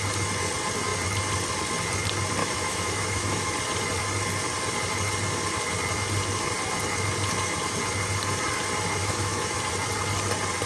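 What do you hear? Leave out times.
Electric stand mixer running steadily with its flat paddle, beating cooled sugar syrup into a thick white fondant in a stainless steel bowl, with a motor hum and a faint whine.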